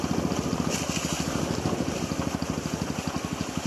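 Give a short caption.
Yamaha XTZ125's single-cylinder four-stroke engine running steadily with an even, closely spaced pulse.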